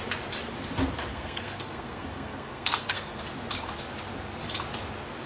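Scattered light clicks and taps from a plastic water bottle being handled with work-gloved hands, with a dull knock about a second in.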